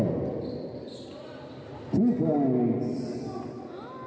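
A basketball bouncing on a hard gym court, with one sharp bounce about two seconds in, in an echoing hall. A man's voice is heard at the start and again after the bounce.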